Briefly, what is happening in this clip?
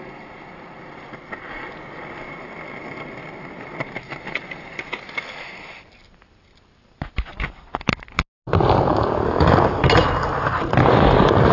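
Skateboard wheels rolling and grinding on concrete, with sharp clacks of the board.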